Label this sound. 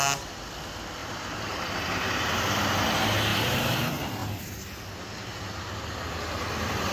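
truck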